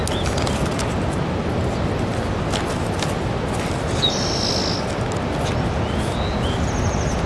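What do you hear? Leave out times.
Small birds chirping now and then, short high calls and little rising notes, over a steady outdoor hiss. Paper being folded by hand gives soft crinkles and taps throughout.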